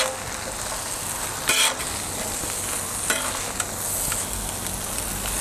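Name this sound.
frying food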